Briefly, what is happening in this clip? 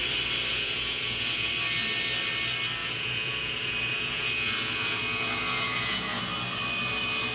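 Table saw running with a steady high whine, its blade cutting through a wooden plank fed on a sliding jig.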